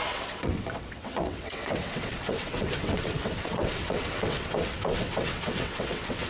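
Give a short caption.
Metal clicks and knocks from tooling being handled at a mini lathe's tailstock while the lathe is stopped.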